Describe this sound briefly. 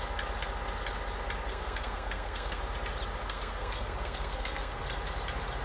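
Diesel locomotive and ballast-cleaning work train crawling along: a steady low engine rumble with an even run of sharp ticks over it.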